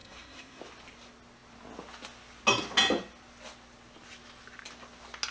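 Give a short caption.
Drill press running a DeWalt hole saw slowly through a metal plate, the saw's teeth roughly re-sharpened with a cutting disc, with a steady hum and scattered scraping clicks.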